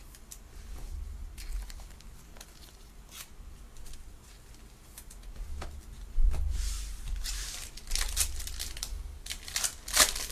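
Foil trading-card pack crinkled and torn open by hand: scattered crackles, then denser bursts of wrapper crackle in the second half, with low bumps from handling.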